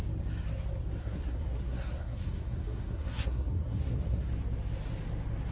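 Steady low rumble of a sportfishing boat's engine running.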